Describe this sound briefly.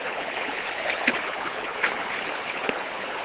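Flowing water of the Lungbang stream, a steady rushing hiss.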